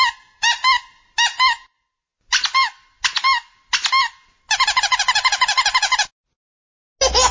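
A small white fluffy dog making short, high-pitched squeaks: single squeaks about every half second to second, then a fast run of squeaks about four and a half seconds in, and a rougher burst near the end.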